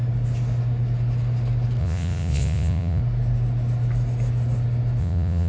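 A pen scratching on paper in short, irregular drawing strokes, over a steady low hum that is louder than the strokes.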